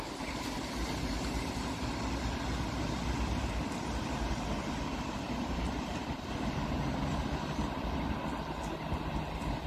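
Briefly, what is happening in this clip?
Steady rumble of city road traffic.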